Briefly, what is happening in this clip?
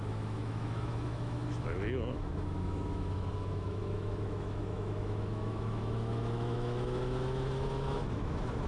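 1999 Suzuki Hayabusa's inline-four engine heard from the rider's seat with wind rush.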